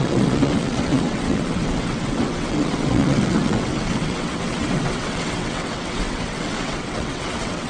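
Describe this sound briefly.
Steady rain falling, with low rumbles of thunder rolling in several times.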